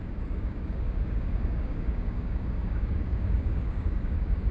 Wai'ao Station, Toucheng Township - Train traveling through
Waiting at the train station platform, Train traveling through, Binaural recordings, Zoom H4n+ Soundman OKM II